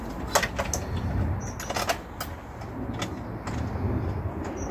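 Sharp plastic clicks and taps, irregular and about a dozen in all, as a scooter's bottom plastic body panel is pushed and clipped into place on the frame.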